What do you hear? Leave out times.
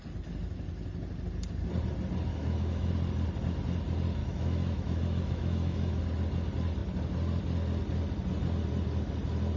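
A vehicle engine goes quiet, a few sharp clicks follow.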